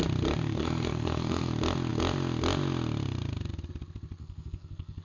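Small Chinese dirt bike's single-cylinder engine revving hard while the rear wheel spins in loose dirt and throws it up. About three and a half seconds in it falls back to an even idle.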